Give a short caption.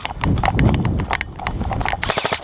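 Running footsteps thudding through woodland undergrowth, with scattered sharp cracks of airsoft guns firing.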